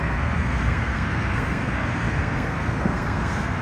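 Steady outdoor background noise: a low rumble with a hiss over it, typical of road traffic, with no single event standing out.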